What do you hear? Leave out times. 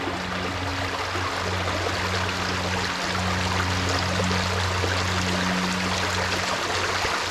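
Shallow rocky woodland stream running and trickling over stones, a steady rush of water. Under it is a low steady hum that drops out now and then.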